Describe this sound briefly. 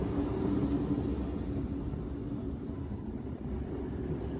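Abu Qir line commuter train's passenger coaches rolling past at close range.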